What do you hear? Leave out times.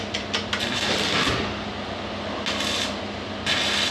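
Electric arc welding on a steel-tube chair frame: a run of quick crackles as the arc is struck.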